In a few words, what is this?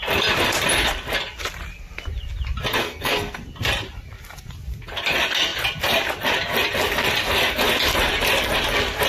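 engine crane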